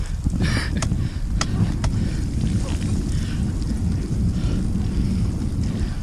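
Wind buffeting the microphone of a camera on a moving bicycle: a steady, loud low rumble, with a few faint clicks.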